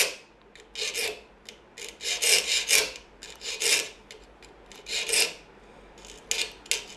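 A small saw file rasping across the steel teeth of a hand saw blade clamped in a vise, in separate strokes about a second apart that come quicker near the end: the teeth are being sharpened, here the last tooth at the saw's tip.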